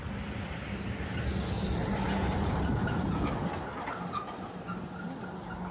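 Road traffic passing close by: a semi-truck pulling a tank trailer goes by, its tyre and engine noise swelling to a peak about two seconds in and then easing off.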